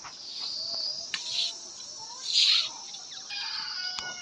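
Crickets or cicadas buzzing steadily with birds chirping, and two brushy swishes of a straw broom sweeping about a second and a half and two and a half seconds in, the second the loudest.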